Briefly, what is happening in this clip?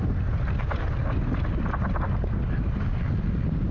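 Wind buffeting the microphone while riding, with an enduro motorcycle engine running underneath.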